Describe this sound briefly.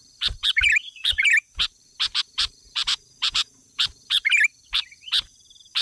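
Small birds chirping repeatedly: many sharp, short chirps and several rapid trills, spread through the whole stretch.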